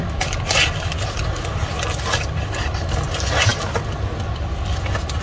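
Handling noises of camera packaging and small parts: a few sharp clicks and rustles, the loudest right at the start and others just under a second in and near the four-second mark, over a steady low hum.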